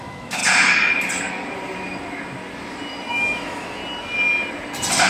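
Car assembly line machinery running: a steady industrial hum with two loud rushing hisses, about half a second in and near the end, and a few short high tones in between.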